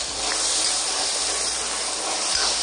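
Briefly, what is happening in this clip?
Onions and spice paste frying in hot oil in a kadai, sizzling steadily, while a steel ladle stirs them with a few scrapes and clicks against the pan.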